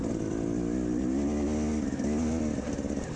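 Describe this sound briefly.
Dirt bike engine running under a rider on a trail, the revs climbing and dropping again and again with throttle and gear changes.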